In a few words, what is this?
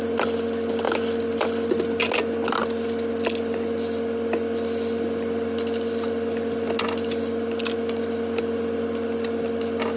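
popcorn kernels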